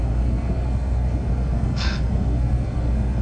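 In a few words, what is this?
truck engine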